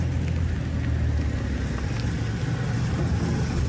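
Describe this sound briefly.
Wind buffeting the microphone over the rumble of bicycle tyres rolling fast on asphalt, growing louder as the bike picks up speed.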